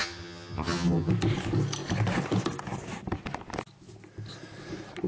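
A quick string of sharp clicks and clacks from a carbine being handled in a dry magazine-change drill: the magazine released and pulled, a fresh one pushed home, and the bolt release struck. The clicking starts about half a second in and runs for about three seconds.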